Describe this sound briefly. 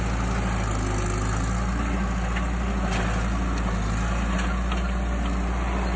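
Case 445CT compact track loader's diesel engine running steadily under load, its pitch rising and falling as the machine pushes and dumps gravel.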